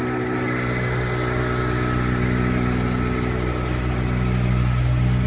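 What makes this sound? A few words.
engine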